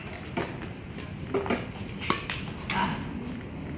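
Badminton rackets striking a shuttlecock in a rally: a string of about six sharp taps, the loudest at the very start and around two seconds in.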